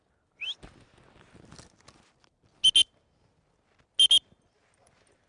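Dogs at play: a short rising squeal, then two quick pairs of sharp, high-pitched squeaks about a second and a half apart.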